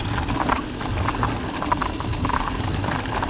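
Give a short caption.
Mountain bike riding down a dirt forest trail: tyres rolling over dirt and roots, with many short knocks and rattles of the bike over bumps, and wind rumbling on the camera microphone.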